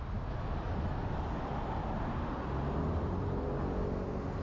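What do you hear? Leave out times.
Road traffic heard from a moving bicycle, with wind rumbling on the action camera's microphone throughout.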